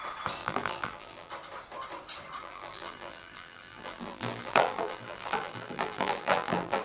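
A small rabbit's claws scrabbling on the wire-bar top of a plastic pet carrier: irregular metallic clicks and rattles of the bars, getting louder and busier in the second half.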